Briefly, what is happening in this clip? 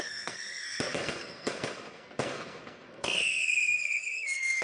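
Firework cake firing.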